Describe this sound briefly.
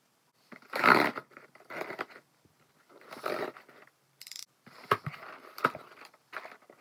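A retractable box cutter slicing through packing tape on a corrugated cardboard box in several scratchy strokes.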